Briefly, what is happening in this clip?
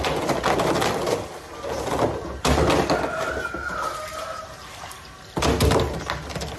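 Water from a garden hose splashing inside a blue plastic drum as it is rinsed out.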